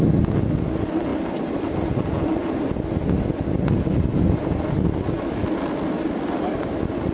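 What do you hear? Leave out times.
Cabin noise inside a Boeing 767-300ER in its climb.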